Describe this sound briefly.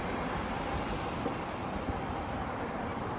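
Steady outdoor vehicle noise.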